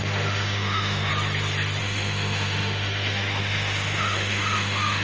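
A machine running steadily: a low electric hum with an even hiss over it. A few faint, short chirps come through near the start and again about four and a half seconds in.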